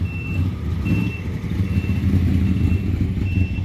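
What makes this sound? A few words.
reversing alarm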